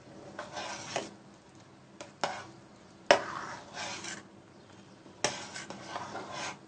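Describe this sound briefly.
A spoon stirring cherry jam in a stainless steel pot: several scraping passes through the fruit and syrup, with sharp clinks where the spoon knocks the pot.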